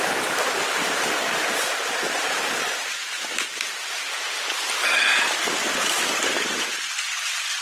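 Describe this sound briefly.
Steady rushing noise.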